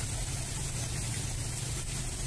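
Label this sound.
motor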